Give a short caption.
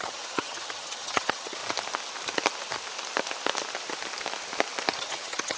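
Steady rain falling through the forest, with many sharp drop taps close by over the even hiss.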